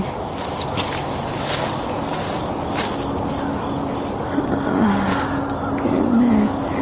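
Insects, crickets by the tags, trilling steadily at one high pitch, with a few soft clicks.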